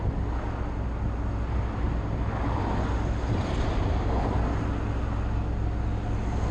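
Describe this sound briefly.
Rushing wind and road noise on a camera mounted on the open bed of a moving flatbed truck, with lorries and cars running close behind and alongside.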